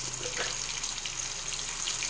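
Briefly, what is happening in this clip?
Spice-coated fish pieces shallow-frying in oil on a cast-iron tawa.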